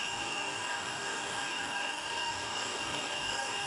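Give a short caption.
Steady, high-pitched turbine whine from a large military jet transport aircraft on the ground.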